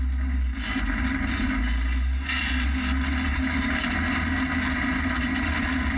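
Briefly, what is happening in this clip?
2013 Polaris RZR side-by-side running steadily at speed over sand: loud, continuous engine and driving noise from the open cab.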